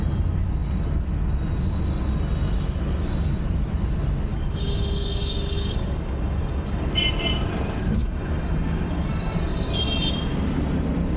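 Dense city traffic heard from inside a slow-moving car: a steady low engine and road rumble, with several short vehicle horn toots scattered through.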